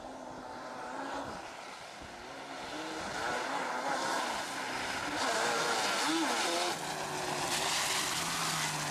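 Quad ATV engine revving as the quad drives through mud, its pitch rising and falling with the throttle and growing louder as it approaches.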